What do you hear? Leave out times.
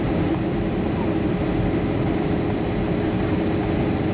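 Steady cabin noise of an Airbus A320-232 in flight, heard from a window seat beside the wing: the drone of its IAE V2500 turbofan engines and the rush of air, with a steady hum under it.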